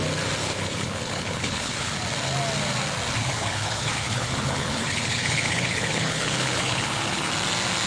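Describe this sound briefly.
Many demolition derby cars' engines running and revving together in a loud, steady din, the low engine note shifting up and down as the cars push and manoeuvre.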